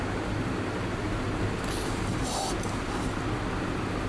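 Pen scratching on paper as a word is written, heard as a couple of short scratchy strokes about halfway through, over a steady low room hum.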